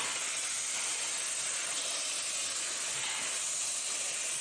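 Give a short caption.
Steam locomotive W934 blowing off steam with a steady, loud hiss, steam venting from around its cylinders.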